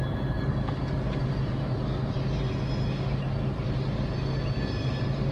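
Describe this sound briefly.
Steady low hum and rumble of a CSX hopper train rolling slowly across a steel trestle, heard through an open car window, with faint brief high tones now and then.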